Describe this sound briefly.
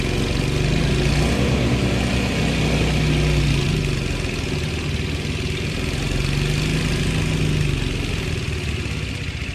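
Engine of an MTD-built Yardworks two-stage walk-behind snowblower running while clearing snow, its pitch repeatedly dipping and recovering as it takes on snow.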